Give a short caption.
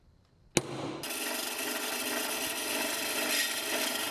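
A tool working a small wooden block.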